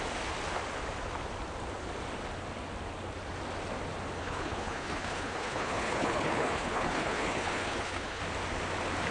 珠螺灣, Nangan Township - At the beach
At the beach, Tide, Sound of the waves
Zoom H6 +RODE NT4